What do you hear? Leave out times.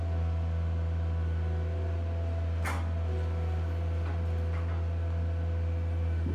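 Skid steer engine running steadily at a constant speed.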